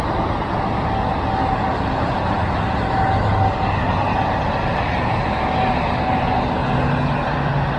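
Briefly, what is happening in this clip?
Steady rumble of motor traffic, with a low engine drone that rises and falls.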